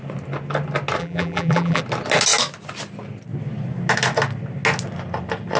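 Socket wrench working the 12 mm seat bolts of a motorcycle loose: a rapid run of light metallic clicks, with a couple of louder scraping rattles about two and four seconds in.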